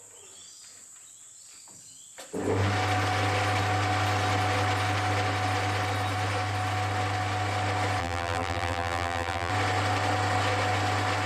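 Metal lathe switched on about two and a half seconds in, its motor and gearing then running at a steady speed with a strong low hum, turning a forged crankshaft between centres.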